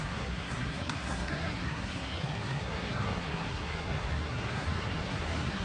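Steady outdoor background noise: a low rumble under an even hiss, with a couple of faint short chirps.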